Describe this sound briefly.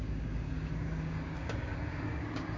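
Steady low outdoor rumble with a passing car.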